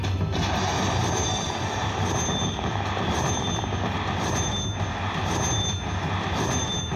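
Firecracker slot machine's win sound as the winnings count up: from about half a second in, a dense rushing noise with a short high ding about once a second.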